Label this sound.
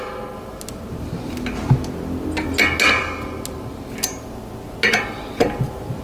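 hand tools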